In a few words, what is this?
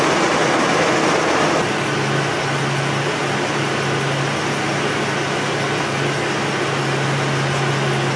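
vehicle engine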